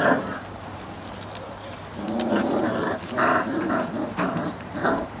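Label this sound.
puppy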